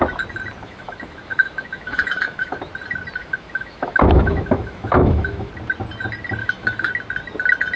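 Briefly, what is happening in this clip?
Small bells jingling faintly and steadily throughout, with a few sharp knocks of gear being handled on a pickup's metal truck bed.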